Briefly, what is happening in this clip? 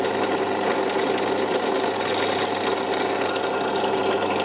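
Benchtop drill press running steadily, its motor humming as the bit bores a hole through a bent euro coin.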